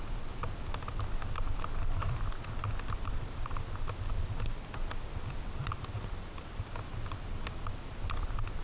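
Fat bike rolling along a dirt trail strewn with dry fallen leaves: a steady low rumble with irregular sharp clicks and rattles, the sharpest about five and a half seconds in and again near the end.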